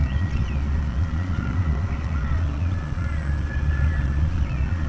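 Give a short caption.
Wind rumbling on the microphone, with the thin, steady whine of an RC plane's electric motor and propeller passing overhead, its pitch dipping slightly a few times. Small birds chirp now and then.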